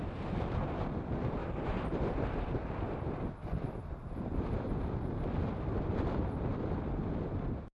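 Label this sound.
wind noise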